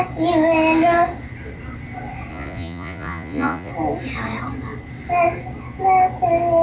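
A young girl singing in short phrases with long held notes, one burst of phrases near the start and another near the end, with a quieter stretch in between.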